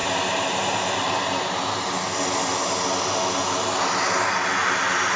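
Steady rushing hiss of an air blower with a motor hum under it, blowing air on a laptop logic board to cool it down.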